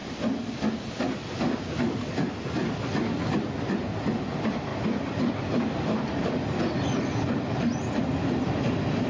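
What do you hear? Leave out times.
LMS Princess Coronation class Pacific 46233 Duchess of Sutherland pulling away with its train.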